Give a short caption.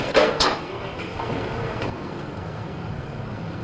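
Steady rushing background noise of a busy commercial kitchen.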